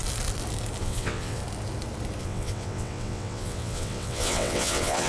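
White asparagus pieces frying in butter in a saucepan: a steady sizzle that swells to a louder burst of sizzling about four and a half seconds in.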